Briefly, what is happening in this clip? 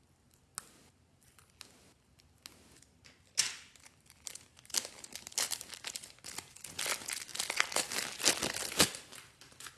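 Soft green slime being pulled and stretched by hand, making sticky crackling and tearing sounds. Scattered small clicks come first.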